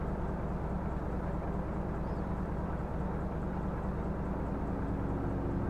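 Fishing boat's engine idling steadily.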